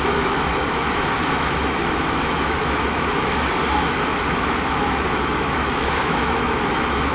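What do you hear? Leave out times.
JR Freight EH500 electric locomotive running with a steady drone and a deep rumble underneath as it slowly starts a heavy freight train away.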